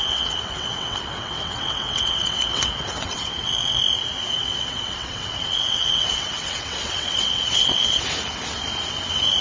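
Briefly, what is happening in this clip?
Crickets chirping at dusk.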